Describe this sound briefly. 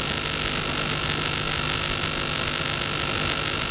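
Steady hiss with a faint electrical hum and buzz, unchanging throughout: the recording's own noise floor, with no distinct event.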